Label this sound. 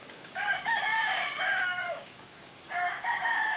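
rooster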